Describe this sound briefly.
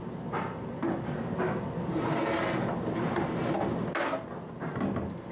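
The metal case of a DVD home theater unit being handled and turned over on a wooden board: scattered knocks and clunks.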